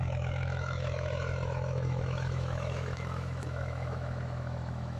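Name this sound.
tractor engine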